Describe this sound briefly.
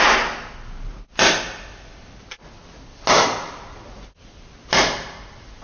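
Origami paper poppers snapped with a flick of the wrist, the folded paper flap whipping out with a sharp bang.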